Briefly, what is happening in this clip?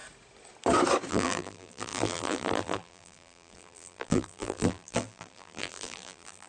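Cat food packets, tins and cat toys being put one by one into a cardboard box: plastic and foil packaging rustling and crinkling.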